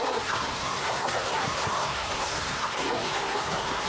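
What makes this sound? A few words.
chicken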